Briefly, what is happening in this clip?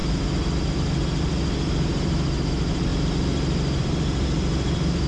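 Helicopter in flight.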